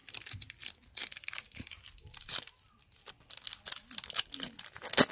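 Baseball card pack wrapper crinkling and being torn open by hand: a string of irregular crackles, the loudest near the end.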